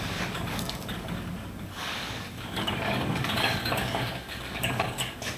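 Red one-ton shop engine hoist being worked and moved with a lathe part hanging from its boom: uneven mechanical rattling and creaking from the steel frame and casters.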